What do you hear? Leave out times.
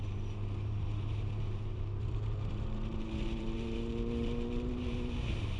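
Ferrari F430 Spider's V8 engine running as the open-top car drives along, with wind noise on the microphone.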